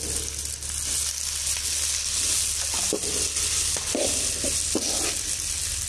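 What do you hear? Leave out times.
Onions, curry leaves and dried red chillies sizzling in hot groundnut oil in a large metal kadai. A perforated ladle scrapes and knocks against the pan at irregular moments as it stirs.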